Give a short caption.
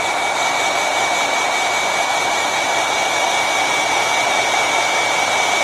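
Hand-held hair dryer switching on and running steadily, blowing air to dry wet acrylic paint on a canvas board, with a steady high whine over the rush of air.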